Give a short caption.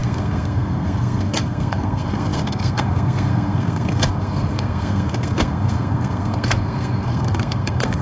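Straight carving knife paring shavings from the bowl of a green-wood spoon in push cuts.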